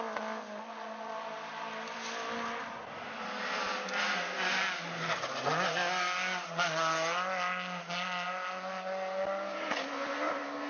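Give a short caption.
Rally cars passing one after another through tight corners, their engines revving high and changing pitch over and over as they shift gear, brake into the bends and accelerate out.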